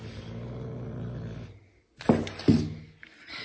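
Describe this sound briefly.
Caracal growling in a low, steady rumble while it plays rough.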